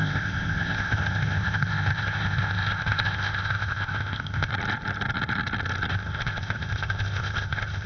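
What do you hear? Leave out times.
Dirt-track race car's engine running hard under racing throttle, heard from inside the cockpit, its note shifting in pitch several times as the throttle comes on and off through the turns.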